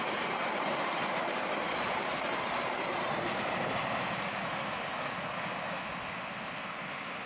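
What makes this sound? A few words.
train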